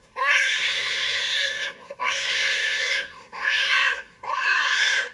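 A baby crying: four wailing cries in a row, each about a second long and rising then falling in pitch, with short breaths between. The first two cries are the loudest and harshest.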